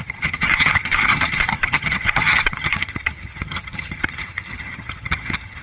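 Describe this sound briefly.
Mountain bike riding down a rocky dirt trail: tyres running over stones and loose dirt while the bike rattles and clatters with many sharp knocks.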